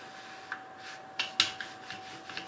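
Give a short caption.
A rolling pin rolling out a puri on a board.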